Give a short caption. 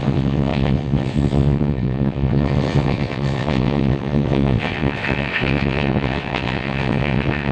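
Kerala Express passenger coach running on the rails, heard through an open door: loud, steady wheel-and-rail noise with a clickety-clack.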